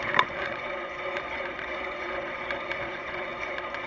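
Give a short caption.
Steady riding noise from a bicycle on the road, a constant hum with even tones over it, picked up through a bike-mounted camera.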